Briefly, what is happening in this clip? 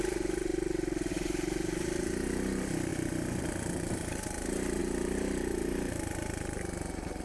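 Suzuki DR200's single-cylinder four-stroke engine running under way off-road, its pitch rising and falling as the throttle is opened and closed, with several stronger surges of revs.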